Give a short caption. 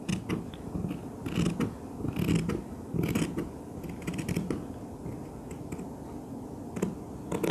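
Scissors snipping through thin cotton fabric, a series of short, quick cuts. A little later come two sharper, louder clacks, the first the loudest sound of all.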